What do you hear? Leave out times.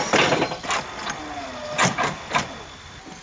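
Railway wagons clanking and squealing.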